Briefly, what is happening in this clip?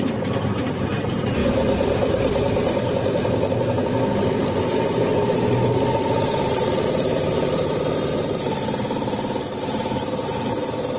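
Diesel injection pump test bench running with a rebuilt Mitsubishi 4D56 VE distributor pump on it, as fuel delivery is measured into graduated glasses.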